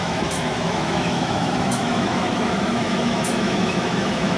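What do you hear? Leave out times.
Steady mechanical drone of workshop machinery.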